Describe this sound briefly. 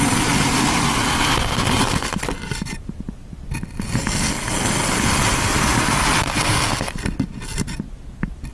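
A knife slicing through blocks of kinetic sand: a gritty, hissing scrape with each pass.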